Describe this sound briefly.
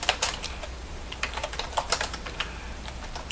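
Computer keyboard typing: irregular runs of keystroke clicks with short pauses between them, over a faint steady low hum.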